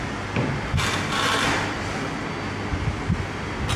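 Steady low room hum with a few light knocks as a glass sedimentation cylinder is handled on a lab bench, and a brief soft hiss about one and a half seconds in.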